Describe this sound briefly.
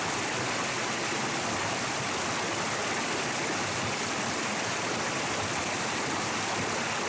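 Flowing stream water rushing steadily, an even hiss with no breaks or changes.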